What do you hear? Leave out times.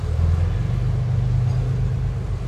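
Heavy diesel engine of an earthmoving machine working steadily, its low note dipping and rising again a few times as the load changes, with faint scattered clanks.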